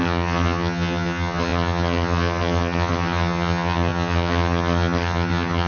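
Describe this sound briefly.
A shallow rocky stream rushing and splashing over boulders in small cascades: a steady, loud water noise with a low rumble underneath.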